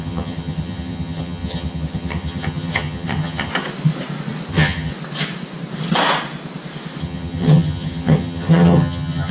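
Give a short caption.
Hand tools clinking and knocking against the steel front suspension parts of a car, in scattered irregular strikes.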